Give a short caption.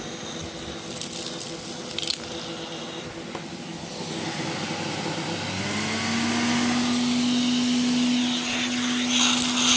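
Hoover Galaxy SC228 cylinder vacuum cleaner running.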